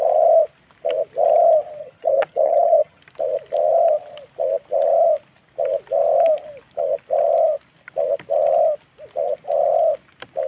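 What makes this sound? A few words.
dove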